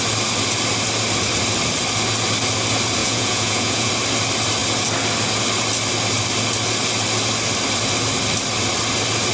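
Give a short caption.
Submerged arc welding station running: a steady rushing hiss, most likely the flux recovery vacuum drawing up flux, over a low electrical hum from the welding equipment, with no change throughout.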